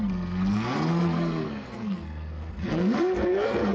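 Lamborghini Aventador's V12 revving: one rev rises and falls about a second in, the engine drops back for a moment, then the revs climb steeply and louder near the end as the car accelerates away.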